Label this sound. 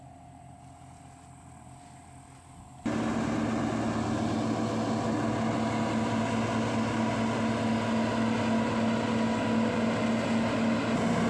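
combine engine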